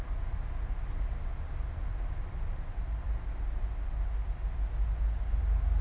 all the mornings of the ... - jul 24 2013 wednesday 07:08
Maribor, Slovenia, 24 July 2013